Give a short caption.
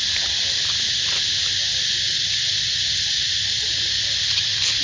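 Steady high-pitched insect chorus, a continuous shrill buzzing that holds level throughout, with a few faint short sounds over it.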